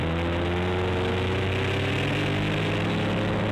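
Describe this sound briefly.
Snowmobile engine running under way, heard from the rider's seat, very loud throughout.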